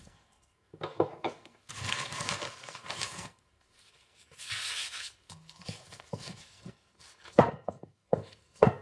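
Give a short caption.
Hands working a soft, sticky pizza dough on a floured wooden board.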